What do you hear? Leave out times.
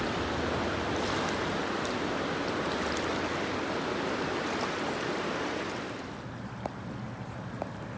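Steady rushing of flowing river water.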